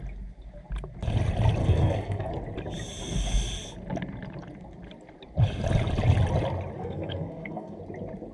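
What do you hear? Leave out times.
Scuba diver breathing through a regulator, heard through the camera's underwater housing. Each breath is a hissing inhale.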